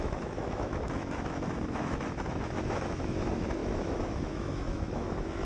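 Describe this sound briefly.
Motorcycle engine heard from an onboard camera at riding speed, its pitch rising and falling repeatedly as the rider accelerates, backs off and changes gear, with wind rushing over the microphone.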